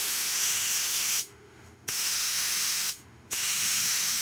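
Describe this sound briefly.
Compressed air hissing steadily through a Raptor bed-liner spray gun as it sprays the textured coating onto a pickup's bed panel.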